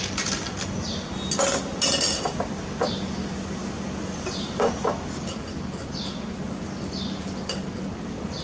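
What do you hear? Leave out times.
Long bar spoon stirring ice in a tall glass.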